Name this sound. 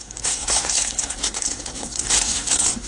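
plastic bag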